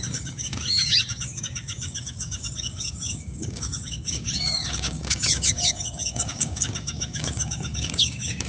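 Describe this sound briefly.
A small caged songbird singing repeated high, rapid twittering phrases.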